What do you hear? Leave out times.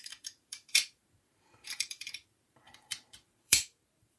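Parts of a field-stripped airsoft Glock 17 being handled: scattered clicks and light rattles as the slide is picked up and turned over.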